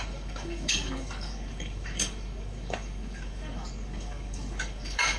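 Steady murmur of voices with four sharp clicks or clinks, the loudest about a second in and again near the end.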